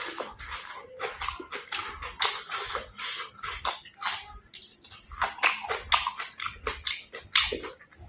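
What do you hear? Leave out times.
A person chewing mouthfuls of rice and curry with raw vegetables: irregular crisp crunches and wet mouth smacks.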